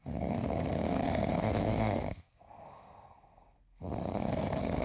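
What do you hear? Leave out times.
A cat snoring loudly.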